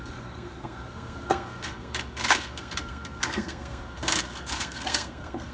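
Coins clinking in the metal coin tray of a laundromat change machine as a hand picks them out: about six separate sharp clinks, over a steady faint hum.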